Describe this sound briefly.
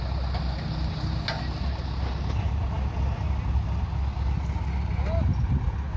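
Diesel engines of hydra mobile cranes running steadily during a truck recovery lift.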